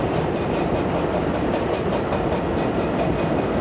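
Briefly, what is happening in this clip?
Airbus A380's four Rolls-Royce Trent 900 jet engines during landing, a steady, even rush of noise.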